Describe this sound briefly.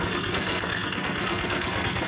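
A small engine running steadily at idle-like speed, a constant hum throughout, with faint voices in the background.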